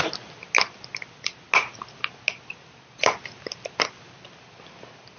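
Toy slime being squeezed and worked in the hands: a series of short, sharp squishy clicks and pops at irregular intervals, the loudest about one and a half seconds in.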